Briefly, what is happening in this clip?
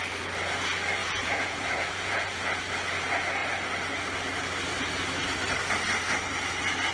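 Dustless Blaster DB500 wet abrasive blaster spraying crushed glass onto a steel car guard, a loud steady hiss over the steady drone of the 185 CFM air compressor.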